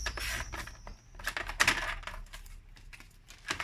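A sliding paper trimmer cutting a sheet of cardstock: a few scraping passes of the cutter along its rail, then a sharp click near the end as the trimmer's clamping arm is lifted.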